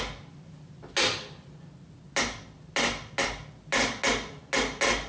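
A series of about nine sharp knocks close to the microphone, spaced unevenly and coming faster in the second half, each with a short ringing tail.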